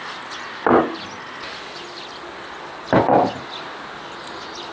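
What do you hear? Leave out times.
Tea pouring from a glass teapot into small glass tea cups in a steady trickle.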